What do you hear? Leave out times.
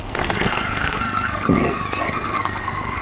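Spinning reel on a feeder rod being wound in.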